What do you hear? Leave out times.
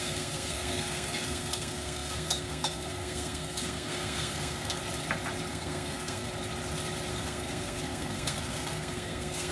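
Marinated meat sizzling in hot oil in a stainless steel wok, stirred with a metal spatula that scrapes and clicks against the pan now and then, over a steady hum.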